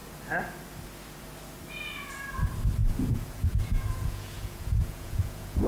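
Handheld microphone being handled and passed along, a run of low, irregular bumps from about two and a half seconds in. Earlier come two faint high calls, one rising and one falling.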